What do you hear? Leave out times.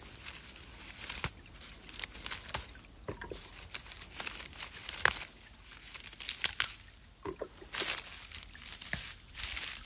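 Dry dead stems and leaves rustling and crackling irregularly as a gloved hand reaches in among them to pick ostrich fern fiddleheads.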